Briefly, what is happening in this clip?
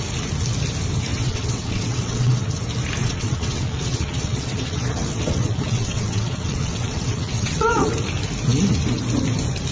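Steady rush of running water in a hot-spring pool.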